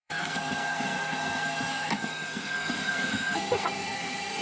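Small electric kitchen appliance motor running steadily with a whine. It cuts in abruptly, there is a click about two seconds in, and its tone drops to a lower steady pitch about three and a half seconds in.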